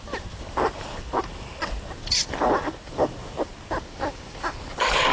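A farrowing sow and her newborn piglets grunting and squeaking in short calls, about two a second, with one higher squeal about two seconds in. Near the end comes a loud rustle of bedding.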